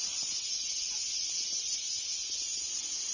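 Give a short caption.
Cicadas buzzing in a steady, high-pitched chorus.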